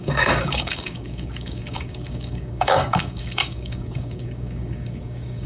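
A few sharp clicks and taps, the loudest about two and a half seconds in: metal tongs knocking against the wire rack and glass bowl of a countertop oven as marinated pork ribs are laid on the rack. A faint low hum lies underneath.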